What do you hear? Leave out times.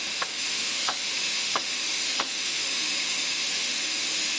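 Sawmill saw blade running steadily through a large log, a continuous hissing whine.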